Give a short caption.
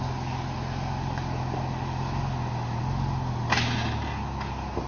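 Jeep Wrangler engine running at low revs as it crawls slowly over rocks, a steady low drone.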